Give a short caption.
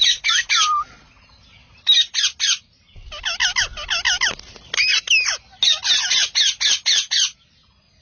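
Rose-ringed (Indian ringneck) parakeets squawking.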